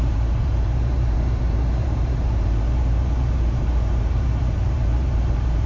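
Lennox G51 gas furnace running, a steady low rumble from its motors with no change.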